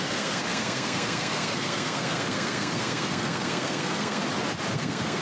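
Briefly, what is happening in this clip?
Steady rushing noise of a storm.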